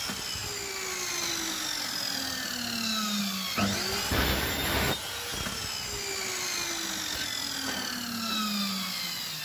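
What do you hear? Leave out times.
Miter saw cutting square aluminium profiles.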